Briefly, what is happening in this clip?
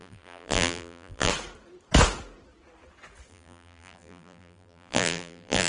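Glock 17 9mm pistol firing eight shots during an IPSC stage.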